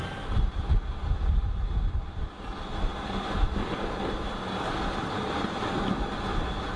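Fire engine's motor and water pump running steadily while a hose sprays foam and water onto a burnt-out car. Heavy low rumbling from about half a second in lasts for roughly two seconds.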